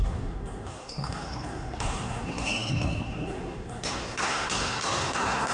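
Table tennis rally: the celluloid ball clicks off paddles and table while shoes squeak on the hardwood floor of an echoing hall. After the point ends, a run of loud sharp knocks comes at about three a second.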